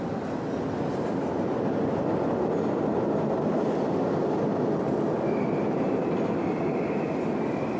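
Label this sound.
subway train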